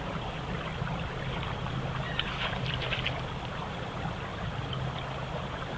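Steady rushing outdoor background noise with a low hum running under it, picked up by a trail camera's microphone, with a few faint ticks about two seconds in.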